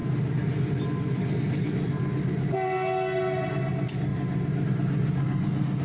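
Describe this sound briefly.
WDG-6G diesel locomotive hauling a goods train, its engine running with a steady low rumble. It sounds its horn in short blasts.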